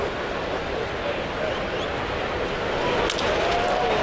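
Ballpark crowd murmuring steadily. About three seconds in comes one sharp crack of a wooden bat hitting a pitched ball, a ground ball, after which the crowd rises a little.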